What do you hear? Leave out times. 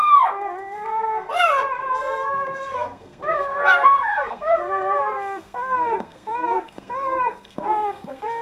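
Newborn Doberman puppies crying.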